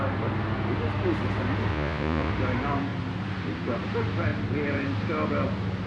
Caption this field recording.
barry sheene classic 2009 ... race ... one point stereo mic to minidisk ...